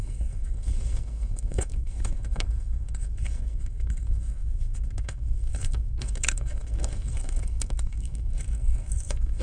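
Fingers handling and tugging a small cable connector loose from the metal LCD frame of an all-in-one computer: scattered small clicks and scrapes over a steady low hum.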